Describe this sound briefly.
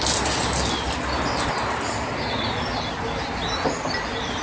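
Small birds chirping in the background over a steady low outdoor hum.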